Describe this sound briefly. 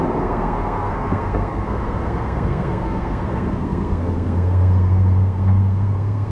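City street traffic.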